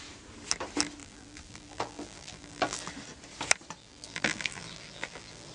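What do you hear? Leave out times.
Footsteps going down a spiral staircase and out through a doorway.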